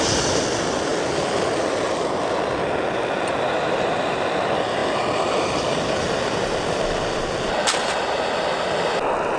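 Backpacking gas-canister stove lit all at once, then its burner running with a loud, steady rushing hiss under a pot of water heating to the boil. A single sharp click about seven and a half seconds in.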